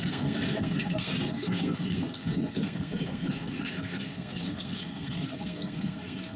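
Japanese natural whetstone being lapped flat by hand, rubbed back and forth on a lapping plate under running water: a steady, loud scraping of stone on plate that starts suddenly and stops abruptly at the end.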